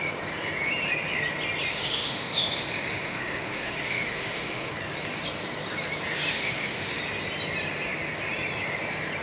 Soundscapes > Nature
Late June Suburban Soundscape
Time period represented here is approximately 03:50 to 05:40 on 26th June, 2025. Sunrise was at 04:42. A cricket (I don't know the species, but will amend this description if I am able to determine this) can be heard from the start as well as distant birds. The first birds to be heard close by are Eurasian magpies. Others that can be heard include common wood pigeon, carrion crow, common blackbird, dunnock, house sparrow and great spotted woodpecker. The microphones were fixed to stems of a Buddleia close to an oak tree in a residential area that can be considered suburban. Recorded with a Zoom F3 and Earsight Standard Stereo Pair of microphones.